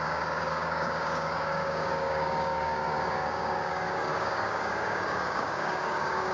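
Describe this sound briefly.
Diesel engine of a TR-class shunting locomotive running as it approaches, its steady low note growing louder.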